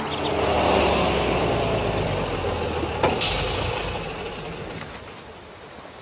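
Delivery step van rumbling to a stop, ending with a click and a short hiss of air about three seconds in. After that a steady high insect drone remains, with a few faint bird chirps.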